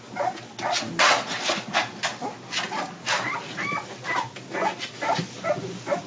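Three-week-old Miniature Bull Terrier puppies whimpering and squeaking in many short cries, with one louder, sharp sound about a second in.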